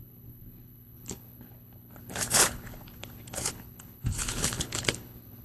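Foil trading-card booster pack wrapper crinkling and tearing open in a few short bursts, the loudest about two seconds in and again about four to four and a half seconds in.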